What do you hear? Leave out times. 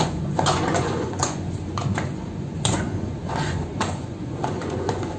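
Hands handling objects on a table.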